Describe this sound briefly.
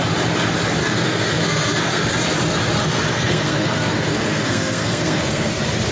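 Steady low drone of a rice thresher's engine running in the field, with a faint steady high whine above it.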